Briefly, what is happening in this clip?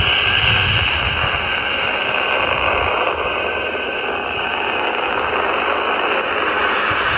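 Distant launch rumble of a 3D-printed Relativity Space Terran 1 rocket: a steady, even roar with no distinct strokes, heard from miles away.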